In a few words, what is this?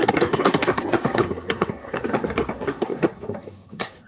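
ratchet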